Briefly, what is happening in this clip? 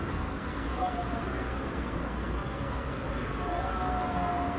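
Village outdoor ambience heard through a window: a steady low rumble, like distant traffic.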